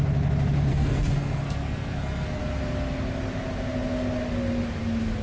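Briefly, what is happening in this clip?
Cummins diesel engine and Voith driveline of an Alexander Dennis Enviro400MMC double-decker bus, heard inside on the upper deck, running steadily under power.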